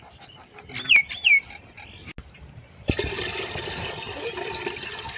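Two short whistles falling in pitch about a second in, then, from about three seconds in, a steady stream of water poured from a jug into an aluminium cooking pot.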